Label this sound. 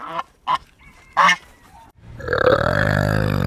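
goose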